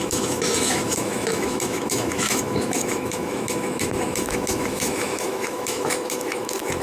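Wooden stirring stick scraping white slime glue out of a small plastic measuring cup into a plastic bowl: a run of irregular light clicks and scrapes.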